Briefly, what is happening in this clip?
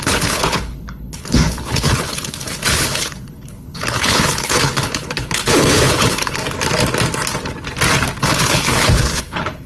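Crinkly plastic food packaging being opened and handled, crackling and rustling in loud irregular bursts.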